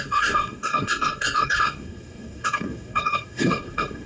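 Dogs playing with a squeaky toy: a quick run of about ten short, high squeaks in the first two seconds, then a few more near the end.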